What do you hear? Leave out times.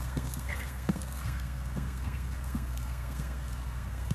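Hoofbeats of a cantering horse on a snow-covered arena: irregular soft thuds, over a steady low hum.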